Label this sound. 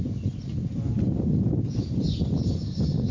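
bird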